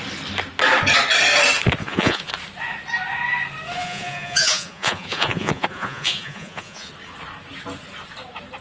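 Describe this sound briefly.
Pink rubber squeaky toy squeaking.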